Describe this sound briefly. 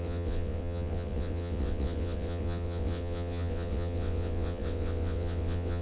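Faber-Castell Polychromos coloured pencil scratching faintly on hot-press watercolour paper, in quick, even, light strokes as it shades fur, with a steady low hum underneath.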